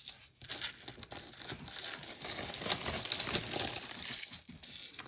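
Packaging crinkling and rustling as it is handled, building to its loudest about halfway through and fading near the end.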